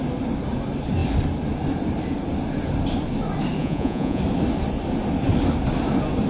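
Stockholm Metro C6 subway train running on the line, a steady low rumble with a few sharp clicks from the wheels and track.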